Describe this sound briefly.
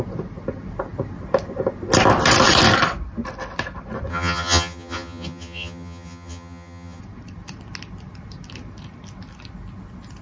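Small metal parts of a brass lock cylinder clicking and tapping against each other and the desk as the lock is put back together by hand.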